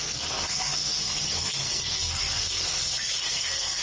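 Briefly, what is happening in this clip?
Hot oil sizzling steadily in a kadai as dals, peanuts and cashews fry for a tempering, with a steel spoon stirring and scraping now and then. A low hum runs underneath.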